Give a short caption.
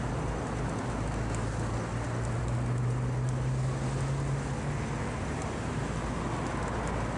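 Steady rustle of a large flock of feral pigeons flapping and shuffling as they feed, over the hum of road traffic.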